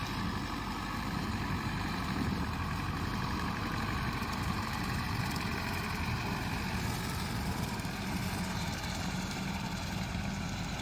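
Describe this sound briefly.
Farm tractor engine running steadily while mowing grass, its pitch wavering a little.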